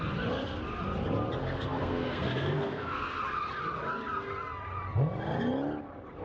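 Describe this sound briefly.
Car engines revving hard and tires squealing as cars spin donuts, the revs rising and falling again and again.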